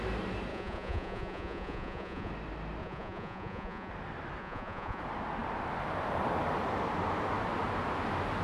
Xida Rd., East Dist., Hsinchu City - Underground lane
Traffic sound, Train traveling through, Underground lane
Zoom H2n MS+XY
Hsinchu City, East District, 新竹市西大路人行地下道